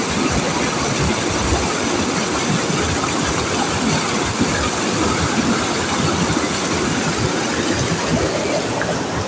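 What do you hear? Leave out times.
Shallow rocky river running over stones and small rapids: a steady rush of water.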